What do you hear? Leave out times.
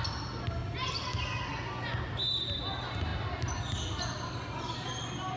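Players' voices calling and chattering across a reverberant gymnasium during volleyball play, with scattered thuds of a volleyball being hit and bounced on the hardwood floor.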